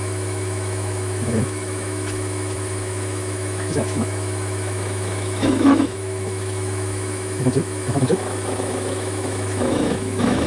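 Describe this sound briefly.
Milling machine running with its cutter nibbling into a cast iron piston.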